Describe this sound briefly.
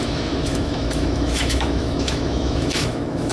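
Crisp tortilla chip scoops being handled and set down on a parchment-lined pan: faint, scattered clicks and crinkles of dry chips against each other and the paper.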